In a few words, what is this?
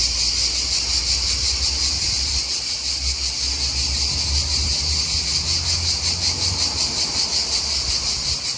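cicada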